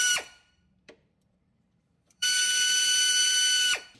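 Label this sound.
power tool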